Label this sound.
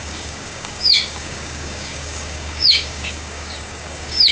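animal call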